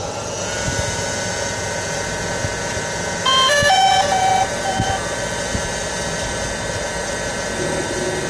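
DJI Phantom 4 Pro powering up. High steady whine tones set in as the camera gimbal's motors start and it runs its start-up self-check. About three seconds in, the drone plays a quick rising beep tune, followed by three short beeps.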